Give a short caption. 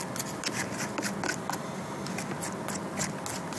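A spoon clicking and scraping against a bowl of oatmeal: a run of light clicks.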